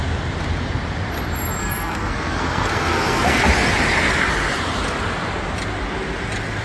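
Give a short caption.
City street traffic.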